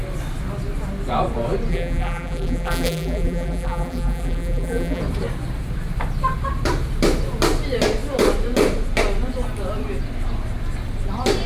東河村, Donghe Township - Tourists
Bun shop, Tourists, Traffic Sound, The weather is very hot
Donghe Township, 花東海岸公路, 6 September 2014